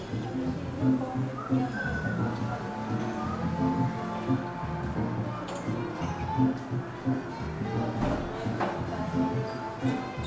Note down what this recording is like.
cafe in jardim da estrela, closing time